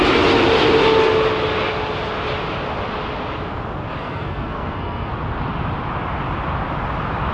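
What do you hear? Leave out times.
Widebody jet airliners on final approach passing close by, their engines running with a loud rushing noise and a whine. The first fades with its whine falling in pitch.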